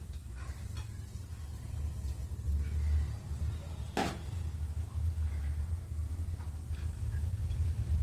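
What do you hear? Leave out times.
A metal spoon scoops cooked biryani rice out of an aluminium pot and serves it onto a plate.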